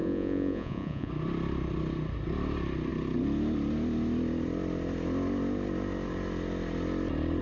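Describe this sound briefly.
Dirt bike engine being ridden hard, revving up and down continuously. The throttle closes briefly several times along the way.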